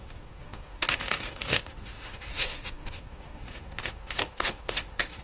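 A deck of cards being shuffled by hand: irregular crisp snaps and riffles, busiest from about one to three seconds in.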